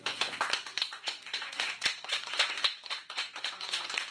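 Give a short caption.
Small audience applauding: many hands clapping, with dense, uneven claps.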